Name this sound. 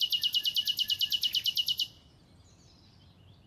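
bird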